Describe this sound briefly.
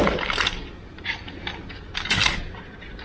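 Whole roast chicken being torn apart by hand on aluminium foil.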